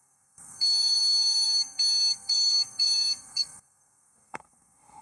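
PC speaker on a 486 VLB mainboard beeping the Award BIOS POST code: one long beep, then three short beeps, which sounds like a graphics card error. A faint click follows about a second later.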